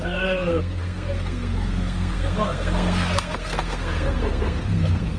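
Feet wading through a shallow, rocky stream, with water splashing and sloshing around the legs over a steady low rumble.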